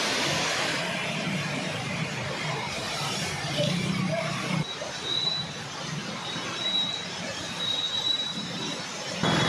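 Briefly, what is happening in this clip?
Floodwater churning and splashing as vehicles drive through a waterlogged street, with engine hum underneath.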